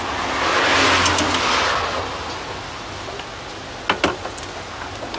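A car driving past on the street, swelling and fading about one to two seconds in. Later come a couple of light clicks and then a single sharp knock near the end.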